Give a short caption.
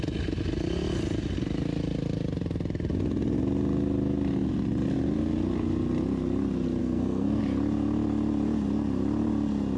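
Off-road vehicle engine running while being ridden on a trail, its pitch rising and falling with the throttle.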